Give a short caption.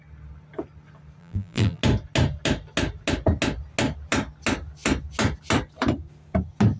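Hammer striking a chisel against the plastic locking ring of a Mercedes Sprinter's in-tank fuel pump to knock it loose.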